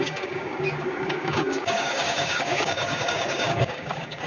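A motor-driven metal-bending machine running steadily as it forms a flat steel strip, with a few sharp metal clicks.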